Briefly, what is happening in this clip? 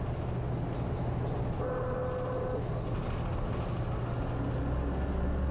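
Interior of a 2004 New Flyer DE60LF hybrid articulated bus under way: its Caterpillar C9 diesel and Allison EP50 hybrid drive run steadily.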